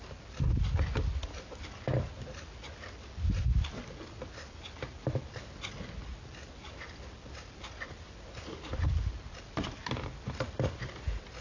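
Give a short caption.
Handling of a quartz wall clock as it is set back.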